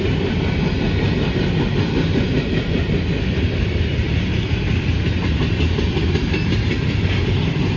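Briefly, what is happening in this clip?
Freight cars of a CSX manifest train, open and covered hoppers, rolling past: a steady rumble of steel wheels on the rails.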